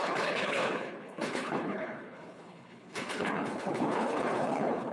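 Paintball markers firing in several rapid bursts, the pops echoing in a large indoor hall.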